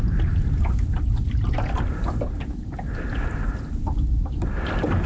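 Background noise on a small fishing boat on the water: a steady low rumble with scattered faint clicks and knocks.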